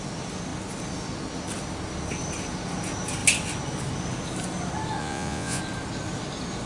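A single sharp metallic clank about halfway through as a large metal wok is set down on a wood-fire stove, over steady outdoor background noise. A faint short bird call follows a second or so later.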